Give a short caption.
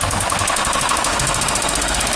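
Homemade model diesel engine running and driving a belt-driven DIY water pump.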